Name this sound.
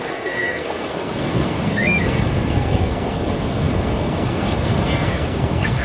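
ocean surf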